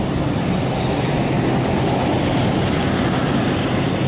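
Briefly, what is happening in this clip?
Electric suburban train's traction motors whining, the pitch slowly rising as it pulls away and fades.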